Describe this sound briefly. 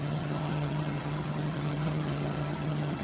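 Steady machine hum with a low tone throughout, like a fan or air conditioner running in a small room. A few sharp clicks come close together late on.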